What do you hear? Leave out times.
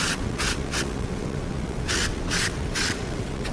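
Wide flat paintbrush swept across watercolour paper in short strokes, a soft brushing hiss with each, about ten strokes in three quick runs.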